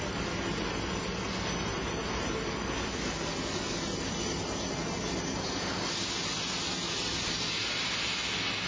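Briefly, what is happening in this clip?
Toilet roll and kitchen towel converting line running: a loud, steady machinery noise.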